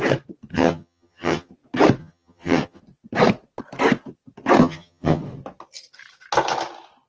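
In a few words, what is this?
cardboard box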